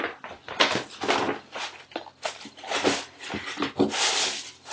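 Rustling as gifts are handled and moved about: a quick, uneven series of rustles and soft crinkles.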